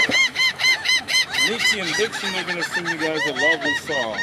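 Bottlenose dolphins calling above the water: a rapid run of squeaky rise-and-fall chirps, about four a second, then lower wavering calls.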